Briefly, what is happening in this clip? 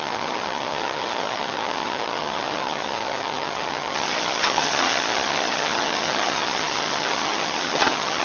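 Stream water rushing steadily over rocks in a shallow rapid.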